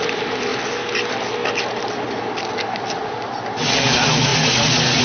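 Light scattered clicks over quiet outdoor background. About four seconds in, a sudden loud, steady hiss of steam starts from the Leviathan, a replica Central Pacific 4-4-0 steam locomotive, with a low steady hum beneath it.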